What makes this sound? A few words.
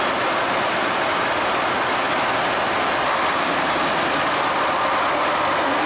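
truck engine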